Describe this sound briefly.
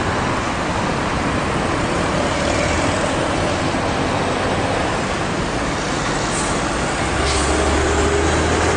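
Passenger trains of 25G coaches rolling past, their wheels clicking and clattering over rail joints and points in quick irregular strokes. The clicking thins out into a smoother rumble as the last coaches go by, and a low drone joins in briefly later on.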